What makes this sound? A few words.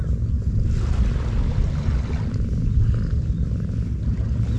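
waves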